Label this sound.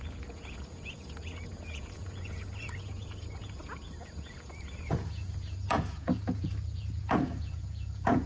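chopping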